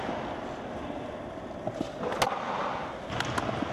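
Skateboard wheels rolling on smooth concrete through a nose manual, with a sharp pop of the board about two and a half seconds in as the nollie flip out is popped, then two lighter clacks of the board landing about a second later.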